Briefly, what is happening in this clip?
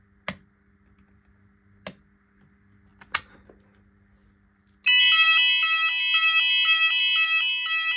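A few sharp clicks as the Gent call point is pressed.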